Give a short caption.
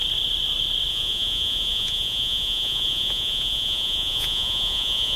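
A cricket trilling steadily in one continuous high note.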